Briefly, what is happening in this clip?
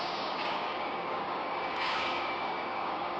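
Steady loud din of forging-shop machinery around a hydraulic die forging hammer.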